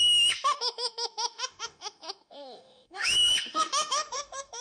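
A loud, high-pitched shriek followed by a fast run of laughter, and then again about three seconds in: a second shriek and another run of laughter.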